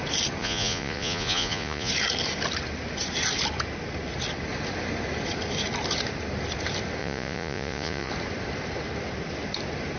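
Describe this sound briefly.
Hands digging and scraping through wet sand, gravel and shells while gathering shellfish in the shallows.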